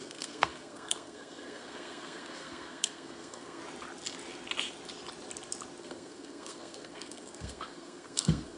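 Close-up mouth sounds of someone eating saucy bone-in buffalo chicken wings: small wet chewing and biting clicks over a faint steady hum. Near the end come two louder dull thumps, about a second apart.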